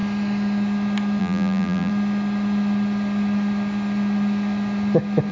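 Harbor Freight heat gun running steadily: a constant fan-motor drone with a strong hum and airy hiss. A few brief voice sounds come about four and a half seconds in.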